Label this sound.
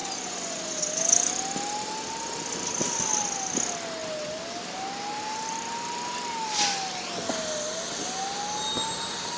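siren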